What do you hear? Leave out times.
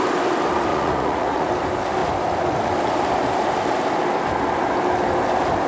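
Jet airliner engines running steadily at low power, a constant hum with a steady tone held under it and no rise or fall in level.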